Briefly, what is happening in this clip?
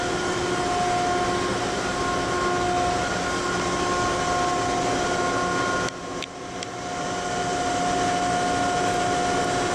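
Milltronics RH19 CNC vertical machining center running, its spindle and drives giving a steady whine made of several pitched tones.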